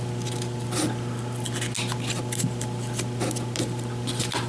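Cardstock tabs being pressed and folded down by fingertips onto a glued disc: scattered light paper clicks and crackles over a steady low hum.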